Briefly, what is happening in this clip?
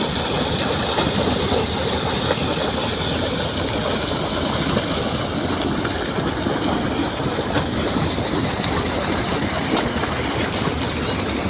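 Water gushing steadily from a pump's discharge pipe and churning into a fish pond.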